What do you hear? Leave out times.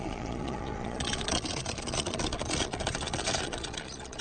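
Tractor engine running under load, driving a trenching machine's digging chain through the soil.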